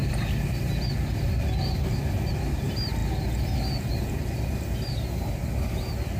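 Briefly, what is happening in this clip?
Outdoor ambience by a rice-field irrigation canal: a steady low rumble.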